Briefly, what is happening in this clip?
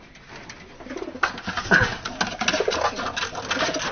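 Racing pigeons cooing.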